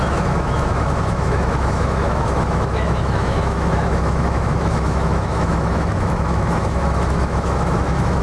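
AEC Routemaster double-deck bus driving at steady speed, heard from the front of the upper deck: its diesel engine runs steadily under the body's rattle and the road noise.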